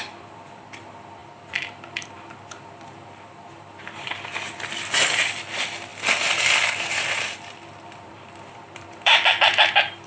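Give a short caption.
Baby Indian ringneck parrot chick's begging calls during hand-feeding.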